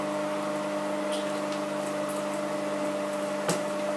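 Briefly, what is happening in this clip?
Steady hum of a few held tones, with faint splashes and drips as a toddler moves in shallow bathwater.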